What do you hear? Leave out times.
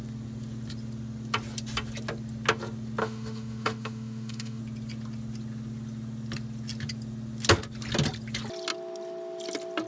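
Small scattered clicks and scrapes of a knife tip picking packed mud out of a bipod leg's joints.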